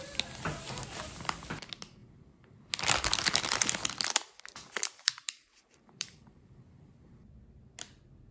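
Plastic packaging being handled: a rustling, then a loud rustle lasting over a second about two and a half seconds in, followed by a few sharp clicks.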